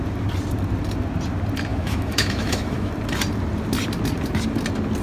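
Metal flat-deck IKEA trolley with a person riding on it, its casters rolling over paving tiles: a steady low rumble with scattered sharp clicks.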